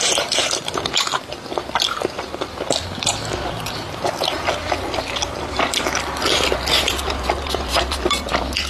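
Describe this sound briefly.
Close-miked eating: chewing and mouth smacking, with many sharp clicks of chopsticks tapping and scraping against the bowl.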